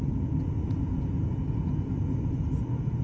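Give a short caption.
Steady low rumble of engine and airflow noise inside a jet airliner's cabin during the descent on approach to landing.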